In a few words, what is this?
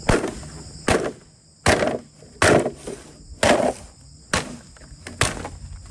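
chopping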